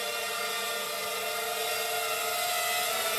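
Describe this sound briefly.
Racing quadcopter's four Emax MT2204 2300 kV brushless motors spinning Gemfan 5×3 three-blade props, giving a steady whine made of several tones.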